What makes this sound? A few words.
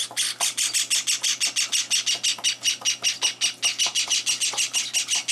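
Java sparrow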